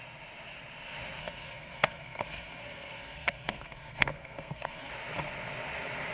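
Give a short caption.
BMW F650GS Dakar's single-cylinder engine running as the motorcycle rides a rough dirt track, with wind rush over the microphone and frequent sharp knocks and rattles from bumps.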